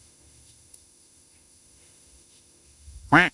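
A single short, loud call about three seconds in, its pitch arching up and down over about a quarter second, over a faint steady high hiss.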